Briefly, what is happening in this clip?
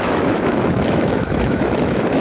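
Wind rushing over a phone microphone together with the zip-line trolley's pulleys running along the steel cable during a fast ride.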